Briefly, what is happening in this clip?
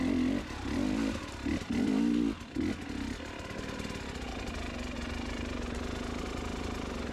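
Motorcycle engine being ridden, revving up and easing off again and again, its note rising and falling.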